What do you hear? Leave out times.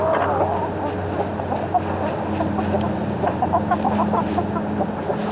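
A flock of backyard chickens, hens and roosters, clucking.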